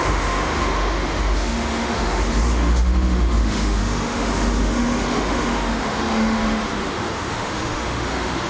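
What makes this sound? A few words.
bus engine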